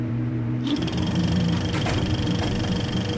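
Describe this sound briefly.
Film projector running: a low hum.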